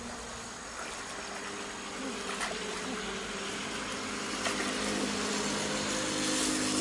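A steady mechanical hum with several held tones, growing louder from about two seconds in, with a few faint clicks over it.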